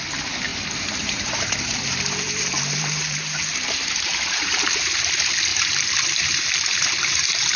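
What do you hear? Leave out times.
A thin waterfall pouring down a rock face and splashing onto stones.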